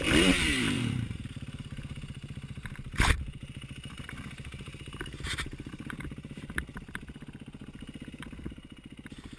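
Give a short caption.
Kawasaki KX450F single-cylinder four-stroke dirt bike engine running under changing throttle, its pitch falling early on and rising and falling again later, with clatter of the bike over rough ground.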